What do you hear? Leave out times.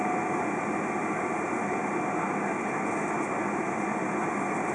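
Steady cabin noise inside a Boeing 777-200 taxiing, its jet engines running at low taxi power under a constant hiss.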